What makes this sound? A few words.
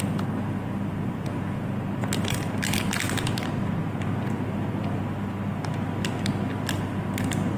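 plastic wrapper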